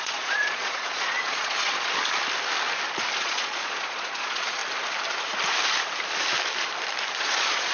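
Tarp rustling and crinkling as it is spread and draped over a lean-to's pole frame, with a louder rustle about five and a half seconds in.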